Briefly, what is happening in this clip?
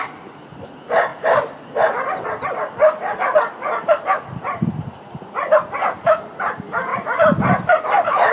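Border collie yipping and whining in rapid, repeated short calls, the excited noise of a dog made to hold a stay.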